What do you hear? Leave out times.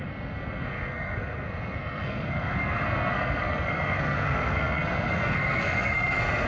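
Airbus A330-300's twin Pratt & Whitney PW4000-series turbofans spooling up to takeoff thrust.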